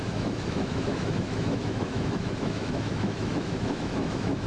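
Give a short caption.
Diesel engine of an FS ALn 668 railcar pulling under power, its note climbing steadily as the railcar gathers speed.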